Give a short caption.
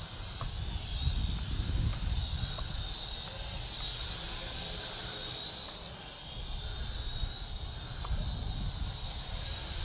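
ScharkSpark SS40 Wasp toy quadcopter's propellers whining high, the pitch wavering up and down as the small drone is flown and corrects against gusts. Wind rumbles on the microphone underneath.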